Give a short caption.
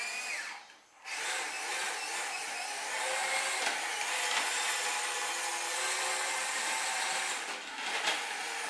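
Battery-powered ride-on toy quad driving on a tile floor: the steady whirr of its small electric motor and gearbox with the rumble of its plastic wheels, cutting out briefly a few times as it stops and starts again.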